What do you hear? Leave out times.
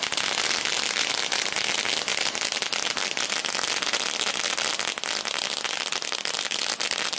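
Winda Fireworks 'Killer Fountain' 24-shot fountain cake firing.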